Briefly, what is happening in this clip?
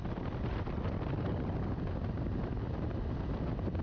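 Steady wind rumble buffeting the action-camera microphone while riding a Can-Am Ryker Rally three-wheeler at an even cruising speed, with the machine's engine and tyre noise blended underneath.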